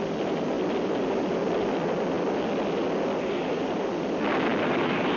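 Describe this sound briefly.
Jet aircraft noise.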